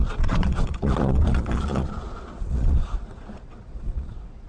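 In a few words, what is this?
boat floor thumps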